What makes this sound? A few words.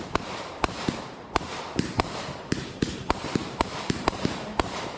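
fireworks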